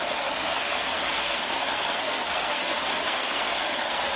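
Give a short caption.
Water pouring steadily from an outlet into a concrete pond, a constant splashing rush.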